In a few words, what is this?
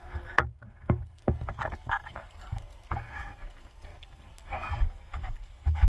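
water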